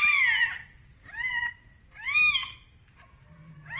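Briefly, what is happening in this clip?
Newborn kittens mewing.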